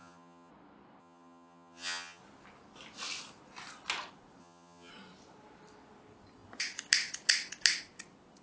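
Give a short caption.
Small objects being handled in a quiet room.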